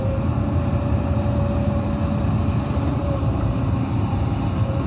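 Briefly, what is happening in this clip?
Hidromek 230LC H4 24-tonne excavator running under load while digging, a steady low engine rumble with a whine that steps up and down in pitch as the arm and bucket move.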